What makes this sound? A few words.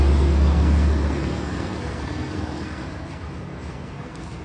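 traffic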